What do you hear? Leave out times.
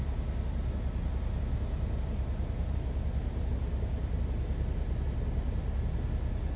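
Helicopter engine and rotor noise heard from inside the cabin: a loud, steady, low drone.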